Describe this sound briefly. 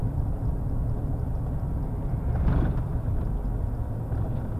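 A truck's diesel engine and road noise heard from inside the cab: a steady low rumble.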